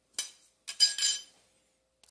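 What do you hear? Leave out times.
A few sharp clinks.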